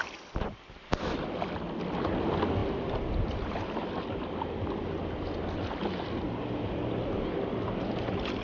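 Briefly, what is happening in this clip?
Wind rumbling on the microphone over water sloshing around a stand-up paddleboard, with a few brighter splashes of paddle strokes.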